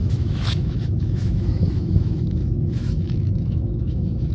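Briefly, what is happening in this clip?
Light footsteps and rustling from a handheld camera being carried, over a steady low rumble.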